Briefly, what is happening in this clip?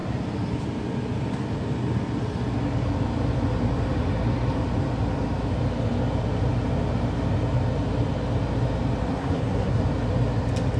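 Steady mechanical hum with low droning tones and an even rushing noise over it, unchanging throughout.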